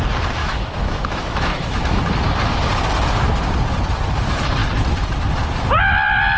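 Fast descent down an icy ski slope: wind buffeting the camera microphone over the steady rush of edges scraping across hard snow. Near the end a person lets out a high, held scream for just under a second.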